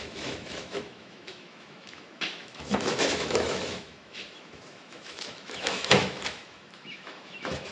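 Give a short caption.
Knocks, thuds and scraping from a large cardboard tool-box carton being handled and pulled open.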